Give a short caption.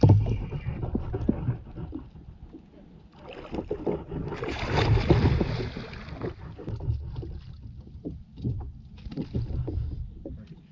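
Water splashing and sloshing around a kayak, with bumps and knocks, as a big alligator gar is fought and landed.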